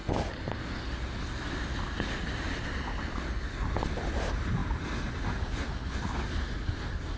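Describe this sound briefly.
Vizsla and Rhodesian ridgeback dogs running and wrestling through a deep bed of dry fallen leaves, the leaves rustling and crunching under them.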